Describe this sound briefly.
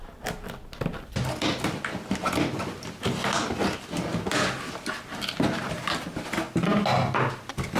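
Blade slitting packing tape along a cardboard box, heard as a run of sharp scrapes and scratches.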